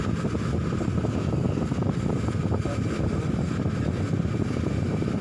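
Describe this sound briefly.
HOWO truck's diesel engine running steadily, a low rumble heard from inside the cab.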